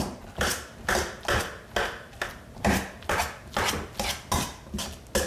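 Stainless steel potato masher pressing roasted kabocha squash against the bottom of a stainless steel mixing bowl: a steady run of metal-on-metal knocks, about two a second.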